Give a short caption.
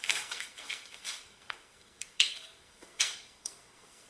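Plastic paint bottles being handled: irregular clicks, taps and short squishy sounds as caps are worked, paint is squeezed out and bottles are set down.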